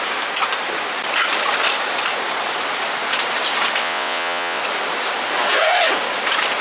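Steady rain falling, an even hiss of water noise, with a few sharper drops tapping now and then, the loudest about five and a half seconds in.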